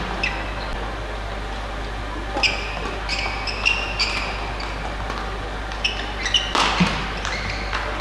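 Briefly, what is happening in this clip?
Badminton rally in an arena: sharp cracks of rackets hitting the shuttlecock, with short high squeaks of court shoes between them.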